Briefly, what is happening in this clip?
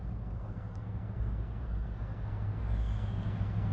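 Low, steady engine drone, as from a large motor vehicle nearby.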